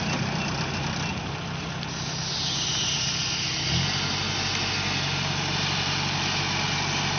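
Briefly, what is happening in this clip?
Farm machine's engine running steadily.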